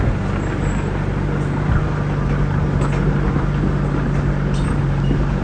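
Small crawler bulldozer's diesel engine running steadily with a constant low hum as it pushes its blade through brush, with a few faint ticks over it.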